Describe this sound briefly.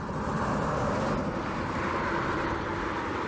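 Steady outdoor rumble of road traffic and wind, swelling a few times as vehicles pass.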